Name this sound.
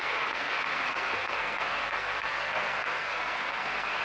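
audience applause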